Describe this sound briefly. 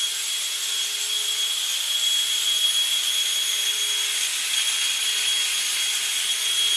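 Electric suction fan of a small homemade remote-control wall-climbing car running steadily, a high-pitched whine over rushing air, its suction holding the car to the ceiling.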